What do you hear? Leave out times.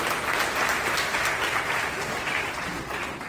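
Audience applauding.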